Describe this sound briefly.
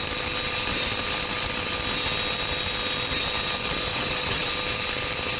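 Steady high hiss with faint steady whining tones and a few small clicks, typical of electrical or recording noise.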